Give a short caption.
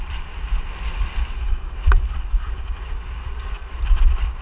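Mountain bike being ridden hard over a dirt trail: tyres on rough ground, the bike rattling, a steady low rumble, and several sharp knocks as it hits bumps.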